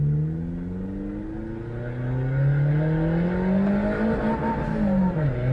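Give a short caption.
Turbocharged Fiat Palio 1.0 Fire engine, heard from inside the cabin, accelerating hard through the gears.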